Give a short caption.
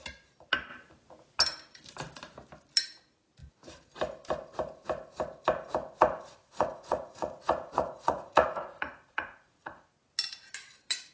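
Chinese cleaver chopping garlic on a wooden cutting board: a series of sharp knocks.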